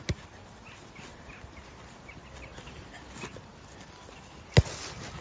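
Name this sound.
football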